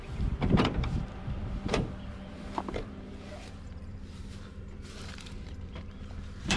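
An old minibus's sliding side window is slid open by hand near the end: a loud scraping rattle. Before it come a few short knocks of hands on the van body.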